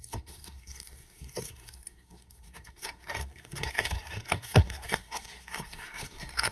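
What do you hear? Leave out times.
Plastic slime containers being handled and opened, and clear slime being worked by hand in a plastic tub: irregular crackling, crunching and tearing.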